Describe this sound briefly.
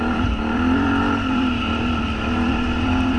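Can-Am Renegade 1000 XXR's V-twin engine running hard on a mud trail, heard from on board the ATV; its note rises and falls over and over as the throttle opens and closes, over a steady low rumble and a steady high whine.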